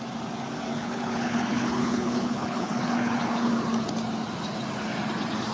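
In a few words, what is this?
vehicle engine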